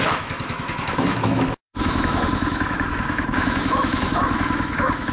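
Yerf Dog 3203 go-kart's small engine idling steadily, with the sound cut off briefly about two seconds in.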